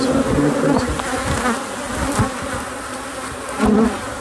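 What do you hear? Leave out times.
Honeybees buzzing at an open hive: a steady hum of many bees, with single bees whizzing past close by now and then, their pitch wavering. Short knocks and clicks come through at intervals.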